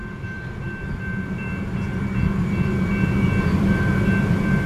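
Railroad grade-crossing warning bell ringing in a quick, even rhythm over a low rumble that slowly grows louder.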